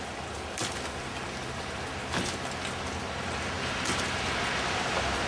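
Four short, sharp knocks or snaps, about one every second and a half, over a steady hiss that slowly grows louder.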